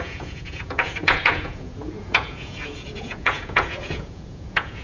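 Chalk writing on a chalkboard: irregular sharp taps and short scratches as the chalk strikes and drags across the board, about eight strokes.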